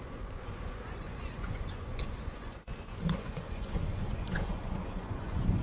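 Wind buffeting the microphone of a camera riding on a moving bicycle, a steady low noise with tyre noise on asphalt, plus a few faint high clicks.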